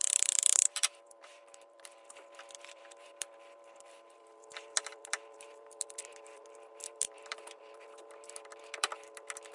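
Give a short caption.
Sped-up clicks, taps and clatter of a Hi-Point 995TS 9mm carbine's polymer and steel parts being handled and fitted together during reassembly, over a faint steady hum of several tones.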